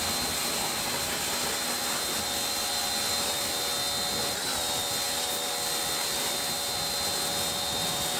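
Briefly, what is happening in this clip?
Gerni electric pressure washer running: a steady motor whine over the hiss of the water jet.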